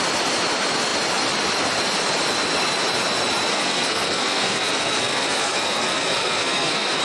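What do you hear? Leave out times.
F-35C's Pratt & Whitney F135 turbofan running at close range.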